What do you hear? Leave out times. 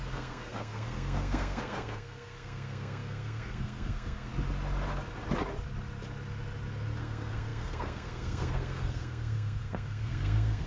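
Jeep Wrangler Rubicon engine working under load on a rock climb.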